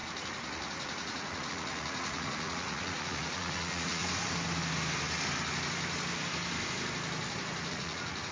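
Steady background traffic noise, with a low engine hum that swells about halfway through and then fades, as of a vehicle passing.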